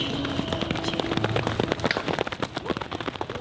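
Several sprinters driving out of starting blocks, their feet striking the rubber track in a rapid run of sharp footfalls. A short high whistle-like tone sounds right at the start, as the start signal.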